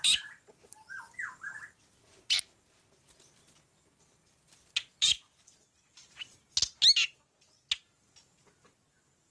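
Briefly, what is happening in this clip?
Caged black drongo giving harsh, sharp squawking calls.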